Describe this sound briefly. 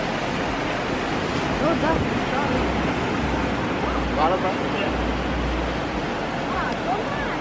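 Steady wash of ocean surf on a sandy beach, with gusts of wind rumbling on the microphone and a few brief voices.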